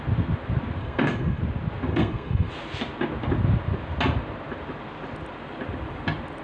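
Long screwdriver turning screws into a rice cooker's metal bottom plate: handling rumble and a series of sharp metallic clicks, the three loudest about one, two and four seconds in.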